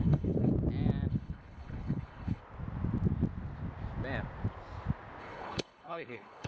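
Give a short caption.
Strong gusting wind buffeting the camera's microphone: a low, uneven rumble that swells and drops with each gust, in gusts of about 40 mph.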